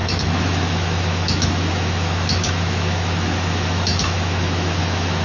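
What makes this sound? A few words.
computer mouse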